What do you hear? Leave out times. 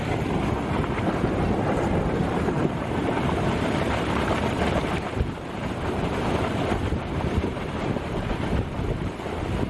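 Fast, turbulent water rushing and churning in a concrete-lined irrigation canal, a steady rush, with wind buffeting the microphone.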